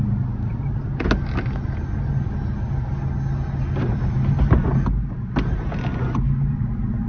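Electric sunroof motor of a 2016 Honda Civic running as the one-touch sunroof opens: a steady low hum that fades near the end, with a few light clicks.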